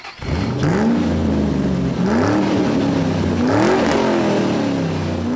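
A car engine revving four times, each rev climbing in pitch and then dropping back.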